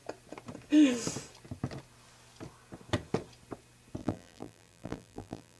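Scattered light taps and clicks at an irregular pace, with one short breathy sound with a falling tone nearly a second in.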